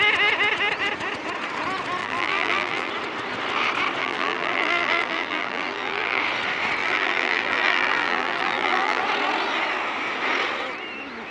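Thick-billed murre colony calling: many adults on the cliff ledges calling over one another in a dense, continuous chorus of wavering calls.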